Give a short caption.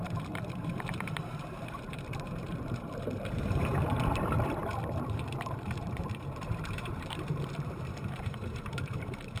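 A scuba diver breathing through a regulator, heard underwater.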